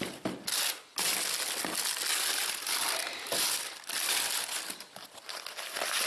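Tissue paper crinkling and rustling in irregular bursts as hands pull a shoe out of its paper wrapping in a cardboard shoebox.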